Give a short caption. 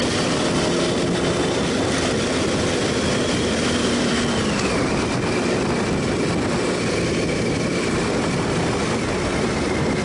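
2007 Triumph Sprint ST 1050's three-cylinder engine under way.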